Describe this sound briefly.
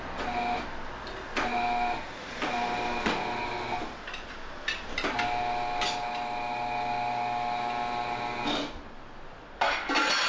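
Tyre bead squealing against an alloy rim as it is forced on with steel tyre irons on a tyre changer.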